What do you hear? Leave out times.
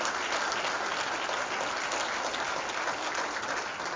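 Concert hall audience applauding steadily.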